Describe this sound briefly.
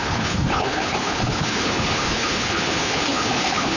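Hand-cranked coffee depulper running as coffee cherries feed through it and stripped beans drop out.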